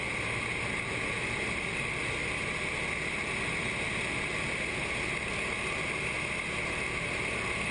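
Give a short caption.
Nine-cylinder radial engine and propeller of a light military-style trainer running steadily in cruise flight, heard from inside the cockpit as a constant drone.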